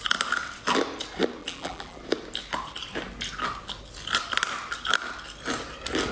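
Close-up biting and chewing of crisp, sugar-coated sticks: a run of sharp crunches, several a second.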